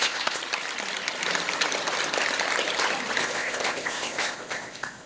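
Audience applauding in a hall, starting suddenly and dying away near the end.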